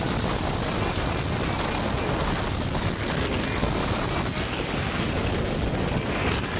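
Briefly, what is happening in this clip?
Wind rushing over a camera's microphone as it is carried downhill on skis, a steady unbroken rush of noise.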